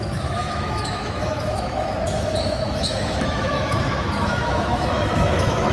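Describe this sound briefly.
Basketball game sounds in a large, echoing gym: a ball bouncing on the hardwood court, with players and spectators calling out.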